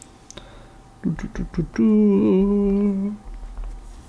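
A man's voice humming: a few short murmured sounds, then one steady 'mmm' held for just over a second, beginning about two seconds in.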